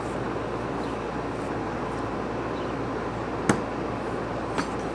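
Throwing knives striking a wooden target: a sharp knock about two thirds of the way in and a lighter one about a second later, over a steady hiss.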